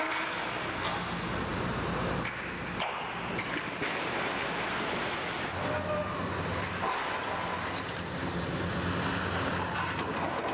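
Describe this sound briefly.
Demolition excavator's diesel engine running under load while its hydraulic shear crushes and cuts a steel-framed roof section, with metal creaking, crunching and short squeals.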